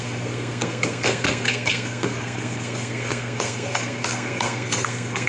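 Kitchen clatter: irregular sharp clicks and knocks, like dishes and metal utensils, beginning about half a second in, over a steady low hum of kitchen equipment.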